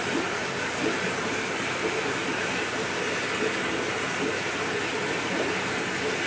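Aquarium water bubbling and splashing steadily from the tank's aeration.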